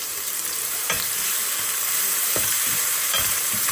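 Spiced tomato masala sizzling in hot oil in a pan as it is stirred, with a few short clicks of the stirring utensil against the pan.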